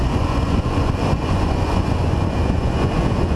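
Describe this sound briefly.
1979 Yamaha XT500's single-cylinder four-stroke engine running on the move.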